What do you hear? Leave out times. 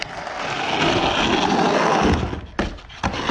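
Skateboard wheels rolling on rough asphalt, a loud grinding roar that swells as the board picks up speed.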